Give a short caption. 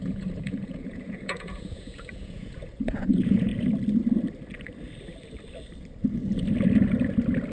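Muffled underwater sound heard through a camera housing.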